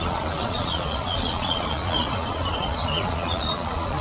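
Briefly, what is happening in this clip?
Many quick, high bird chirps and twitters, some in short runs, over a steady rushing noise of flowing river water.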